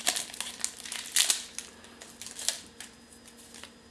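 Foil wrapper of a Pokémon card booster pack crinkling as the cards are pulled out, in short bursts over the first couple of seconds, then only faint handling with a small click.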